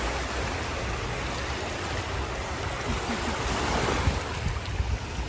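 Small waves lapping and breaking in shallow surf, a steady wash of water that swells about three and a half seconds in.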